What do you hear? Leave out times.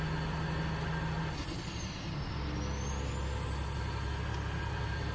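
Cummins ISX straight-six diesel of a Kenworth W900L, heard from the cab, pulling under load as the truck accelerates toward highway speed.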